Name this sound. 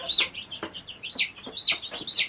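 chick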